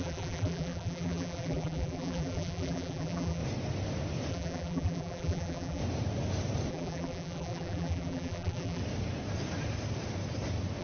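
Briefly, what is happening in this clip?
Train running over a steel truss bridge, heard from inside a carriage at the window: a steady low rumble of wheels and coaches on the rails.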